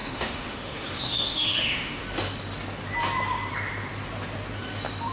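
Male riflebird in wing display, its stiff wing feathers making several sharp, brief rustling swishes as it snaps its wings up around its head. Short whistled bird calls sound between them.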